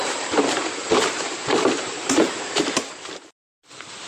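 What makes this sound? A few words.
footsteps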